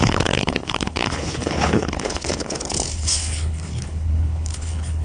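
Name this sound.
rustling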